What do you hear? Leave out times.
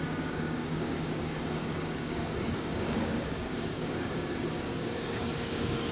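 Large 3D printer running a print: NEMA 23 stepper motors turn Igus high-helix lead screws to move the gantry, making a steady mechanical hum.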